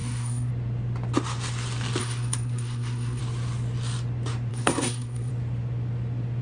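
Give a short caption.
Wheat berries poured and scooped into a glass measuring cup, the hard grains rattling and clicking against the glass in several bursts, over a steady low hum.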